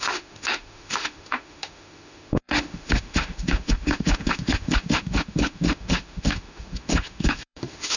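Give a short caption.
Kitchen knife slicing onion on a wooden cutting board, the blade tapping the board with each stroke.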